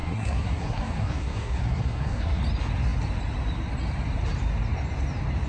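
Steady low rumble of distant city traffic, with a few faint bird chirps above it.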